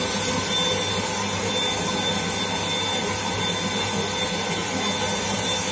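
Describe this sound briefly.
Black & Decker HVLP400 electric paint spray gun running steadily, its motor giving a constant whine over a hiss of air, while it sprays a coat of paint.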